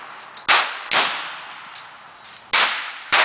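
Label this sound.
pistol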